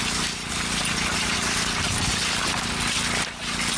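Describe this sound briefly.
Outdoor field sound as a pair of Clydesdale horses draws a plough through stubble: a steady rush of noise, with a faint low steady hum underneath.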